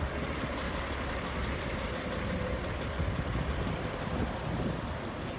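FDNY fire engine's diesel engine running close by as the rig moves along the street, a steady low rumble, with an SUV driving past.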